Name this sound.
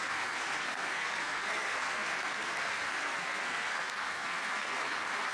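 applause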